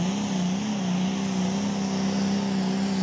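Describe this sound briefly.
Super farm pulling tractor's turbocharged diesel engine held at full throttle pulling the sled, revs wavering as it fights for traction.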